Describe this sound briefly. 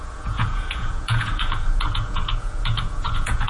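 Typing on a computer keyboard.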